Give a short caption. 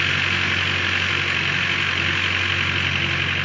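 Mahindra Sarpanch tractor's diesel engine running steadily under load, pulling a tine cultivator through hard ground.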